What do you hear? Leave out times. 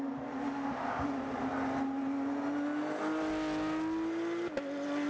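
Porsche 997 GT3 Cup's flat-six racing engine pulling hard under acceleration, its pitch climbing steadily.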